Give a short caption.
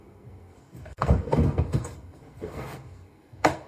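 Timber boards and tools knocked and shifted on a tool-box top.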